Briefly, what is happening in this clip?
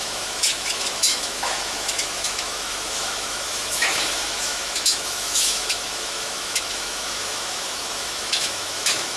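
Slotted steel shelving uprights and beams knocking and clinking as they are fitted together.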